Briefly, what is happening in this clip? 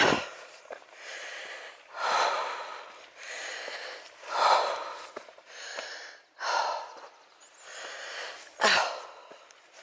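A hiker's hard, heavy breathing as she climbs a steep slope with a full pack.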